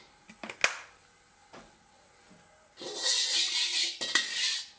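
Metal ladle clinking against a wok, twice near the start, then scraping around the bottom of the wok for about two seconds as it spreads cooking oil, with another clink near the end.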